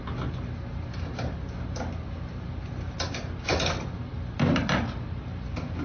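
Screwdriver working the screws on an electric dryer's power-cord terminal block: scattered small metallic clicks and scrapes, a short rattle near three and a half seconds in and a sharper knock just after.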